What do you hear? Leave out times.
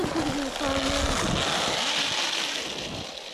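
Electric RC snowmobile's brushless motor whining as it is driven, revving up and down in short spurts again and again.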